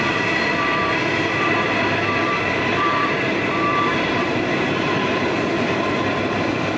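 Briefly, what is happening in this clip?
Two coal trains passing on adjacent tracks. Empty coal hopper wagons roll past at speed with a steady rumble and several steady whining tones, while the diesel locomotives of a slow-moving loaded coal train draw level.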